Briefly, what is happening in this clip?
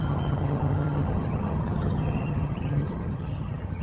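Outdoor ambience.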